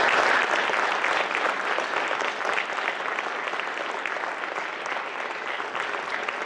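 Audience applauding as a performance ends: dense clapping that breaks out abruptly, is loudest at first, then eases slightly and keeps going.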